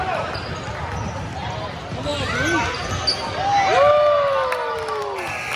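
Basketball game on a hardwood gym floor: sneakers squeaking in many short squeaks, with a longer squeak falling in pitch about three and a half seconds in, over a ball bouncing and people's voices in the gym.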